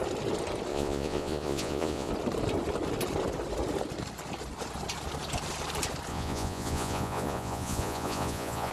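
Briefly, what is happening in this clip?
Chevy Silverado 3500 dump truck driving slowly over a gravel road, heard from inside the cab: the engine running, with scattered clicks and crunches of gravel under the tires.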